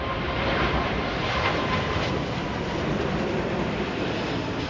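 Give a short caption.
British Airways Boeing 777-200ER on final approach with gear down, its jet engines passing low overhead.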